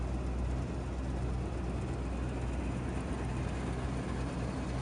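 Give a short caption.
Deutz-Fahr 4080 HTS Topliner combine harvester running stationary, giving a steady, loud, even drone with a deep hum underneath.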